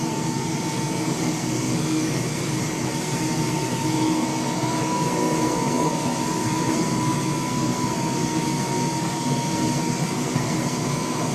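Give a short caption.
Belgian NMBS AM62 classic electric multiple unit running at speed, heard from inside the driver's cab: a steady rumble of the running gear on the rails under a motor whine that rises slowly in pitch as the train gathers speed.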